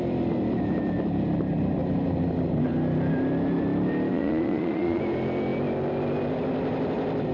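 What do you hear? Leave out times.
Modified race car's engine heard from inside the cockpit, revving up on each straight and dropping off into each turn.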